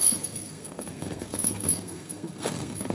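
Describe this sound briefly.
Radio-drama foley of small handling noises in a room: scattered light knocks, clinks and rustling.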